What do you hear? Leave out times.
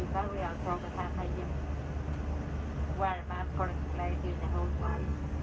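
Steady low drone of an Airbus A321 airliner cabin in flight, with a person speaking over it almost throughout.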